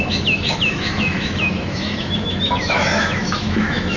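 A bird calling: a quick run of about eight short chirps, each sliding downward, in the first two seconds, then a second, shorter phrase of higher notes.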